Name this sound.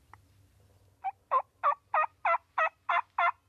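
turkey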